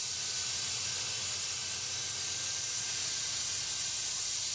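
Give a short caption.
NR class GE diesel-electric locomotives hauling a freight train up a grade with only two of the four locomotives powered: a low engine drone with slowly rising whines as the train gathers speed.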